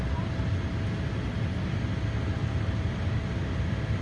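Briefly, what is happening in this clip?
Cabin noise of a Boeing 787 climbing after takeoff: a steady deep drone from its twin turbofan engines and the rushing airflow, with a thin steady tone running through it.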